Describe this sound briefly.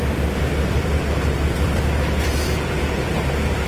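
Interior of a New Flyer Xcelsior XD60 articulated diesel bus on the move: a steady low engine and road rumble.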